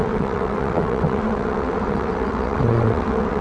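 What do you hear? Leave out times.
Honeybees of a small caught swarm buzzing steadily, just shaken off a frame into the hive, with a few light knocks.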